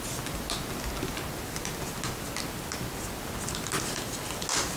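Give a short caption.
Metallised paper being folded and creased by hand: scattered, irregular crinkles and sharp clicks, a handful much louder than the rest.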